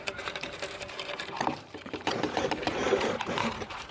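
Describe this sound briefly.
Goats eating beans off a tabletop close to the microphone: muzzles and lips nosing and picking up the beans, chewing, and many small clicks and knocks as the beans and their mouths hit the table surface.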